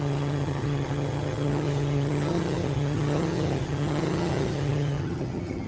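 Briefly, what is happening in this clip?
Freshly rebuilt Chrysler 318 V8 marine engine, converted to opposite rotation, running smoothly on a test stand during its first run.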